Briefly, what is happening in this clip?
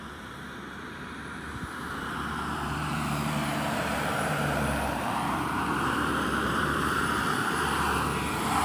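Turbine-powered RC Chinook model helicopter (Jakadofsky 5000 turbine, twin 1.5 m rotors) making a low pass.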